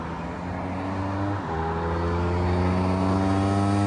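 Ducati 748 SP's 90-degree V-twin engine accelerating hard, its pitch and loudness rising steadily with one short dip about one and a half seconds in.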